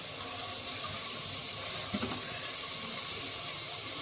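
Mixed vegetables and mint leaves sizzling in butter and oil in a pressure cooker: a low, steady hiss.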